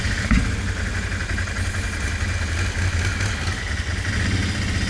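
ATV engines running at low speed, a steady low hum, with a single sharp knock about half a second in.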